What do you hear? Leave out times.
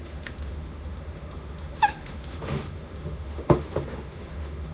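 Plastic squeeze bottle of mayonnaise squirting and sputtering onto fried fish.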